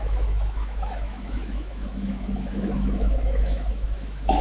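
A few faint, spaced-out computer mouse clicks over a low steady background hum.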